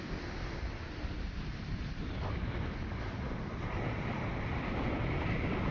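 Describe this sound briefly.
Wind rushing over the camera microphone of a paraglider in flight.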